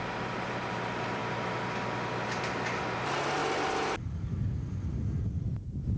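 Truck-mounted crane's engine running steadily with a low hum, stopping abruptly about three and a half seconds in. Then a low, gusty rumble of wind on the microphone, with a short thump near the end.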